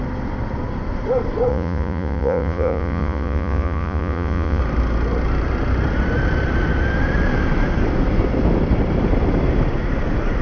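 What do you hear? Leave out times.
Motorcycle riding at road speed: the engine runs under a steady rush of wind noise, with a faint whine that wavers up and down.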